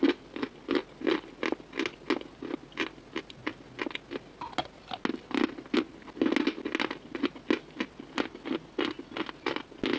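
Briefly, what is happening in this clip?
Close-miked chewing of dry, powdery white chunks.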